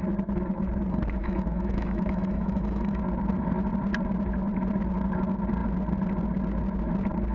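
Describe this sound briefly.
Steady rolling hum and low wind rumble from a bicycle riding on wet tarmac, picked up by a camera mounted on the bike, with scattered sharp clicks.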